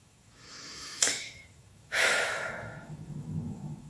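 A woman's quiet breathing during a pause: a soft intake, a small mouth click just over a second in, then a longer exhale or sigh about two seconds in that fades away.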